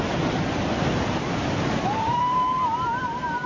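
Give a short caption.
Whitewater rapid rushing steadily.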